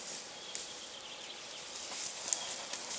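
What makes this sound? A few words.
gunshot echo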